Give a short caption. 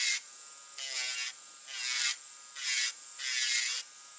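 Electric nail drill (e-file) running with a steady whine while its white barrel bit grinds on the nails in repeated passes, each pass a hissing rasp.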